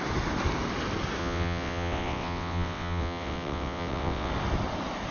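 Wind buffeting a GoPro's microphone: a steady rushing noise with uneven low rumbles and no distinct events.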